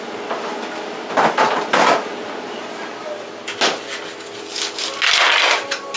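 Kitchen handling noises: a few separate knocks and clatters, a longer rattling burst about five seconds in, and a quick run of clicks near the end.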